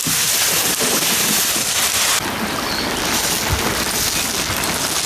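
Spiced potato curry sizzling and bubbling in a large flat metal pan over a wood fire, a steady hiss with a few faint clicks, just after the water for the gravy has gone in. The hiss softens a little about two and a half seconds in.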